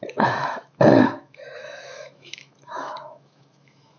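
A woman's throaty mouth and throat sounds while eating: two loud, low bursts about half a second apart near the start, then softer ones.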